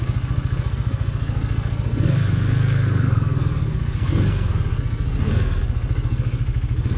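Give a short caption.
Motorcycle engine running at low speed with a fast, even beat as the bike is ridden slowly.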